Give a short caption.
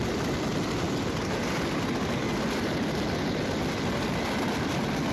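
A burning stockpile of fireworks going off nonstop: hundreds of bangs and crackles so close together that they blend into one steady din.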